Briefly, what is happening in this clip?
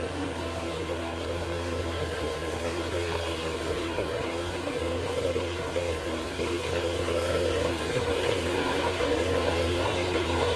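Heavy diesel engine of a Shantui crawler bulldozer running steadily under load while pushing dirt.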